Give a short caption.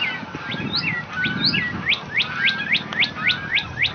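A songbird singing a series of clear down-slurred whistles: a few spaced notes.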